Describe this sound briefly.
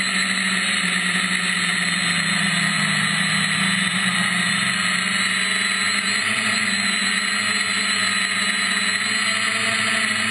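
MT2206 brushless motors of a quadcopter whining steadily, heard close from the craft's own camera.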